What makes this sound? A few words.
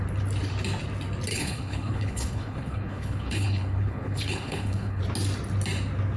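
cutlery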